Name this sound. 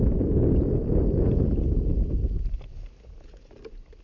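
wind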